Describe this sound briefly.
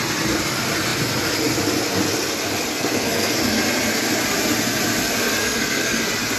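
H0 model railcar on an old Märklin 3025 motor chassis running on old Märklin metal track: a steady whirr of the AC motor and gears with the rattle of the wheels on the rails.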